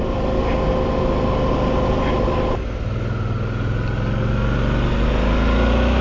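Motorcycle engine running under way over wind and road noise; its note breaks off abruptly about two and a half seconds in, then rises steadily as it pulls again.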